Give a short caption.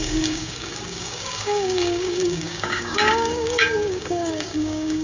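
Metal spoon scraping and tapping on a hot cast-iron dosa tawa while an egg-and-Maggi-noodle mixture fries in oil and ghee, being spread into a round omelette.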